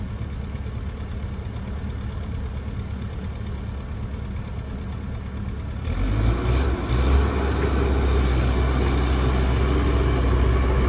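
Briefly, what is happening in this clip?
Diesel engine of heavy earthmoving machinery running steadily with a deep hum.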